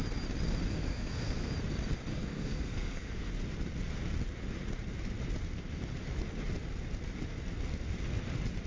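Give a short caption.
Motorcycle riding at highway speed: a steady, loud rush of wind and engine noise.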